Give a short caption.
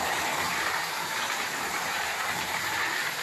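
Tri-ang Minic Motorway model Jaguar cars running around their steel-railed track: a steady whirring hiss of small electric motors and wheels, with occasional light clicks and rattles.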